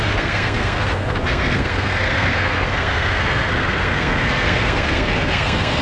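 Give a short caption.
Wind rushing over the microphone on a Kawasaki Z900RS ridden at speed on track, with the bike's 948 cc inline-four engine running steadily underneath.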